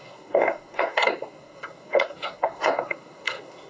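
About a dozen sharp metallic clicks and taps at irregular spacing as a screwdriver works the small screws that hold a printhead in a metal printer carriage.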